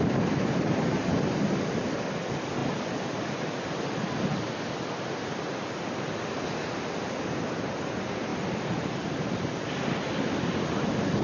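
Ocean surf breaking on a sandy beach, a steady wash with wind buffeting the microphone. It is louder at the start and swells up again about eleven seconds in.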